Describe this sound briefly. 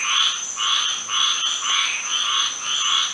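Night chorus of many frogs calling together: a dense, rhythmic pulsing of overlapping calls, with a steady high-pitched tone above it.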